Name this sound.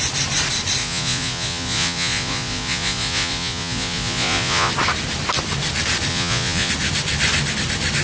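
pencil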